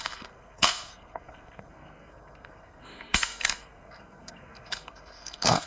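Go stones being placed on a wooden Go board: about five sharp clacks, spaced irregularly.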